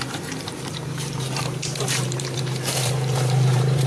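Two puppies lapping milk from a shallow plastic tray: quick, irregular wet clicks of their tongues. A steady low hum runs underneath and grows louder near the end.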